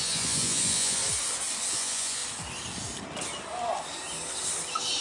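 BMX tyres rolling and carving on a concrete skatepark bowl, a steady loud hiss that eases off after about three seconds, with a couple of sharp knocks near the end.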